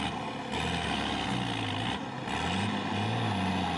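Off-road truck's engine working hard under load, revs rising and falling as it climbs out of a muddy ditch. The revs are highest about three seconds in.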